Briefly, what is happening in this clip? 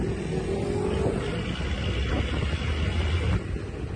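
Engine and road noise of a moving bus, heard from inside by the window.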